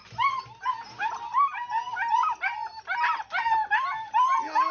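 A litter of black German Shepherd puppies whining and yipping, with many short high cries overlapping one another. Near the end, a longer, lower, steady cry sets in.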